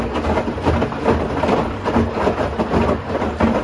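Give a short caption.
Bosch Series 6 i-dos front-loading washing machine with its drum turning during the wash: wet laundry and water sloshing and tumbling, with many small knocks.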